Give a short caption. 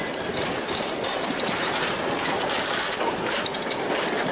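A narrow-gauge Hunslet quarry tank engine and its train of small open goods wagons roll past with a steady rattle and clatter of wheels over the rail joints.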